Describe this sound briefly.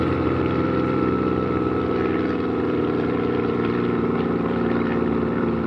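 Soundmaster 115 outdoor warning siren sounding its steady alert signal.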